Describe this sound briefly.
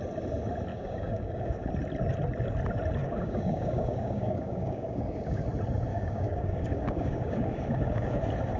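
Muffled underwater rumble and gurgling of scuba divers' exhaled regulator bubbles, heard through a GoPro's waterproof housing; the noise is steady and dull, with almost nothing above the low range.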